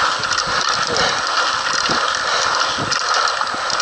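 Small hard wheels of a three-wheeled Trikke carving scooter rolling on asphalt: a faint, steady crackling hiss with a few light clicks and rattles, one sharper click a little under a second in.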